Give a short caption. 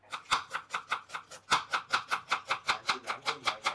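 Kitchen knife chopping vegetables on a wooden cutting board.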